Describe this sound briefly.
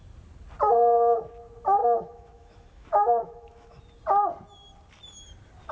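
Two coonhounds baying and barking at an animal hidden up inside a car, the hound's instinct to alert to quarry.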